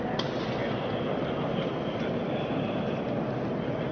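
Steady, indistinct room noise of a vast, echoing basilica interior heard from the gallery inside St. Peter's dome, with a faint click about half a second in.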